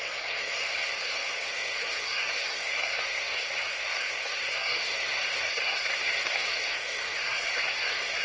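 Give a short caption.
RF/microwave detector alarm giving a steady, unbroken hiss, strongest in the upper middle range. It is set off by the RF field from the resonating ferrite core.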